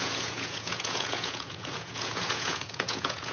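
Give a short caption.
Plastic chocolate-bar wrappers crinkling irregularly as hands rummage through a pile of candy bars.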